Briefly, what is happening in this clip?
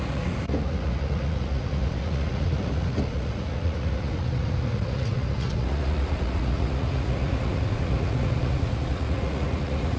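Fishing boat's engine running with a steady low drone.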